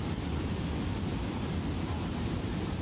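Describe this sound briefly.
A river rushing steadily, with an even, loud hiss of flowing water.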